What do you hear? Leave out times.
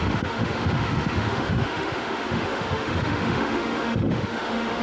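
Steady background hiss with irregular low rumbling bumps, while thick cake batter is poured from a plastic bowl into a paper-lined cake tin and scraped out with a spoon.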